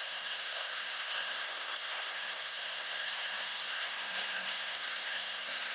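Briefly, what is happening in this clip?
The small gas turbine engine of an RC-scale Bell 206B JetRanger III helicopter model runs on the ground during spool-up. It makes a loud, steady rushing hiss with a high whine that slowly climbs in pitch as the main rotor picks up speed.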